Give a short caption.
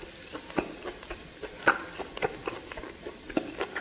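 Close-miked chewing and biting of steamed snake, with many short clicks and crunches.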